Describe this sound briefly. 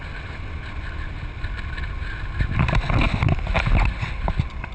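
Yamaha Vino 125 scooter's engine running at cruising speed with steady road and wind noise, heard from the scooter itself.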